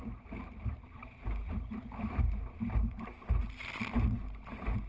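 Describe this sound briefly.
Wind rumbling unevenly on the microphone of a small sailing dinghy.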